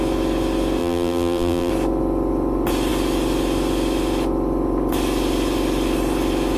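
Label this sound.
vibrating pipe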